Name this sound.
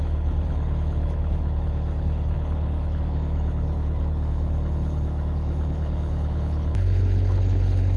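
loader engine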